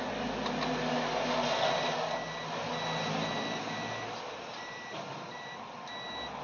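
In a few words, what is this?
reversing alarm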